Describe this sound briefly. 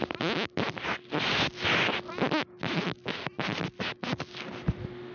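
Rustling and scratching right on the microphone in irregular bursts, as the phone rubs against a cat's fur and the bedding, over a faint steady hum.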